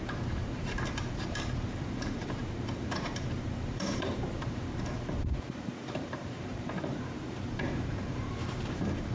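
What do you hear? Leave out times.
Light, scattered clicks and taps of screws and a rear diffuser fin being handled and threaded in by hand under a car's rear bumper.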